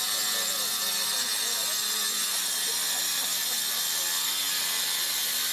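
A corded handheld power tool grinding and cutting into a stone block, running steadily without a break.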